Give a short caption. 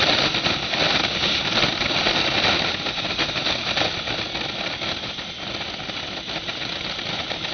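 Motorcycle engine running with wind noise while riding, heard through a bike-mounted camera's microphone.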